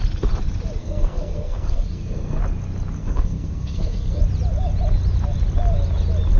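Footsteps of someone walking, with birds calling in the background and a steady low rumble on the microphone. A sharp knock sounds near the end.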